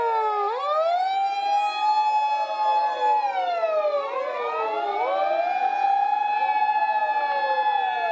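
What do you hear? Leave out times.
Sirens of several Japanese fire engines and police cars sounding together as the column drives past.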